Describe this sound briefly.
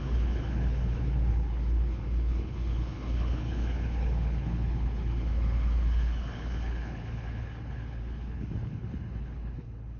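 Diesel train running past.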